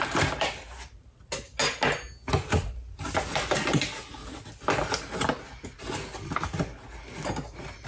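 Flour scooped out of a paper flour bag with a measuring cup: paper crinkling and scraping with a run of irregular clicks and taps.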